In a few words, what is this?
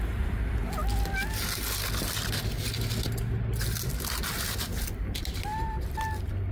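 cat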